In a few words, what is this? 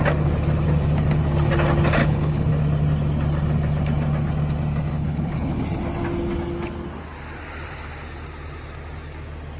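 track loader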